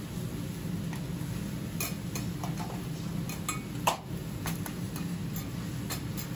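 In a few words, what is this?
spatula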